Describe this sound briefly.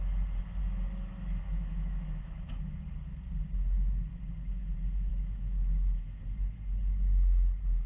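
A car driving, its engine and road noise a steady low rumble heard from inside the cabin.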